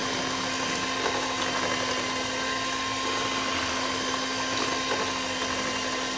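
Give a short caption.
Handheld electric stick blender running steadily in a bowl of soap batter, mixing oils with sodium hydroxide (lye) solution. A steady motor hum with a few sharp clicks scattered through.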